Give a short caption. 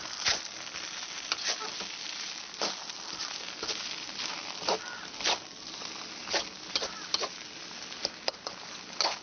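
Rice vermicelli and spring onions stir-frying in a wok: a steady sizzle that fades as it goes on, with a spatula knocking and scraping against the wok in quick, irregular strokes.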